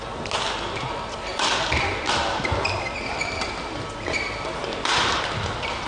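Badminton rackets striking a shuttlecock during a rally: sharp cracks at uneven gaps of one to three seconds, the loudest about four and a half seconds in, with a quick run of hits near the end. Court shoes squeak on the mat between shots.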